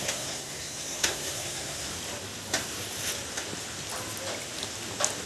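Steady outdoor background hiss with a few faint, scattered clicks.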